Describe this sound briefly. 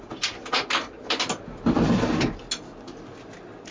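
Portable toilet's metal floor clamp being worked by hand: a string of sharp clicks and rattles, with several heavier knocks from the plastic toilet and its bracket.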